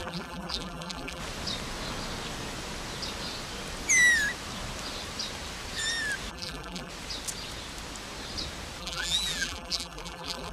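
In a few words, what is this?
kitten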